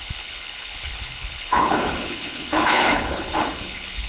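Food sizzling on a hot enamelled plancha, with two louder scrapes of spatulas stirring it, the first a little under two seconds in and a stronger one about three seconds in.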